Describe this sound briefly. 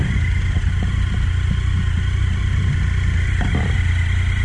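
Triumph adventure motorcycle's three-cylinder engine running steadily at low speed.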